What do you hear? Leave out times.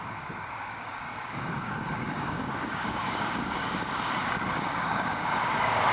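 InterCity 125 High Speed Train with MTU-engined Class 43 power cars passing at speed.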